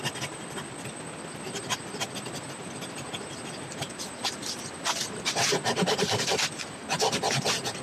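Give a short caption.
Small hand pruning saw rasping against lychee bark and wood. It comes in short, uneven bouts of strokes with pauses between them.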